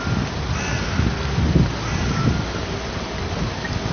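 Outdoor street sound: a low, steady traffic rumble with irregular soft footsteps, and a few short bird calls, crow-like, scattered through it.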